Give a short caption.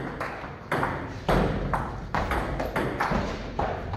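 Table tennis ball clicking back and forth on the table and on a paddle faced with Yinhe Moon Speed 53 tensor rubber, in quick rallies broken by short pauses.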